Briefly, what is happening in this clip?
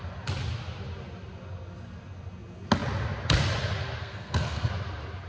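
A basketball bouncing on a hardwood gym floor: five sharp bounces at uneven spacing, each ringing on with a long echo in the big hall.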